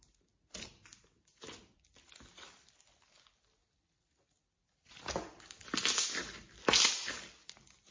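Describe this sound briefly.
Hands squeezing, kneading and stretching a large lump of glossy slime, giving irregular wet squelches and crackles, with two short pauses in the handling.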